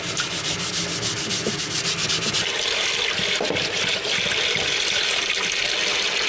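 Scotch-Brite pad scrubbing a four-jaw lathe chuck in a sink under a running tap: quick, even scrubbing strokes over the steady rush of tap water. A brief metallic clink about three and a half seconds in.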